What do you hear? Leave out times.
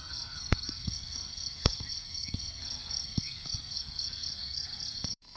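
Crickets chirping in a steady, rapidly pulsing high trill, with a few sharp ticks scattered through.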